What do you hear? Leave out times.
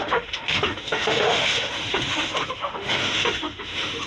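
Loose stones and gravel clattering and knocking as they are picked up by hand off a dirt floor and gathered into a woven sack, with rustling at times. Fowl cluck now and then.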